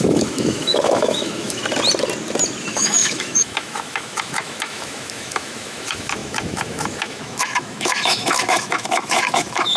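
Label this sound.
kitchen utensil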